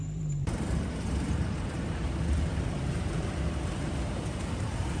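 A car moving slowly over paving, giving steady engine and tyre noise that starts abruptly about a second in, after a low steady hum.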